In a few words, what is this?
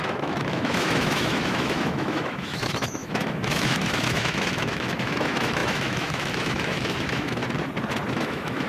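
wind noise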